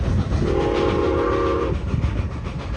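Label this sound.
steam locomotive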